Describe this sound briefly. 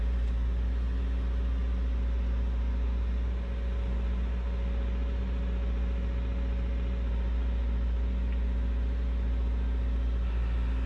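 Hyundai HX145 excavator's diesel engine running steadily under hydraulic working load, heard from inside the cab.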